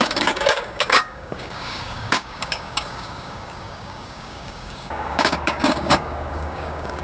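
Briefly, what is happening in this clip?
Knocks, clatter and rustling of camping gear being handled on dry grass.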